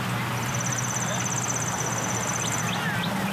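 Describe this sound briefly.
Small birds calling: a fast, high trill.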